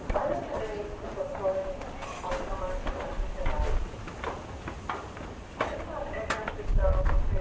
Travelling on London Underground train from Pimlico to Vauxhall Station